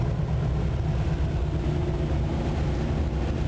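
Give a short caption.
DXC diesel-electric locomotive running steadily while hauling a loaded coal train, heard from inside the cab as a constant deep engine drone.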